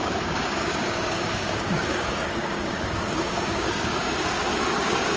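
Shallow rocky stream running steadily over riffles and stones, with a low rumble underneath.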